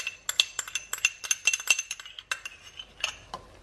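Metal teaspoon clinking repeatedly against a small ceramic pot as tomato sauce is scooped out of it. The clinks are quick and irregular, with a short pause about halfway and one louder clink near the end.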